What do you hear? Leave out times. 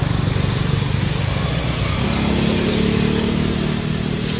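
A motor vehicle engine running off-camera.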